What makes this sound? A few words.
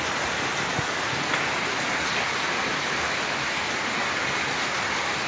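hiss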